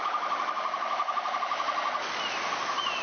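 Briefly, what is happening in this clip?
Busy city-avenue traffic: a steady wash of car and truck noise.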